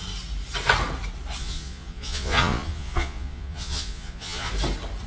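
Thick glossy pages of a photobook album being turned by hand: several short papery swishes about a second apart, the first the loudest.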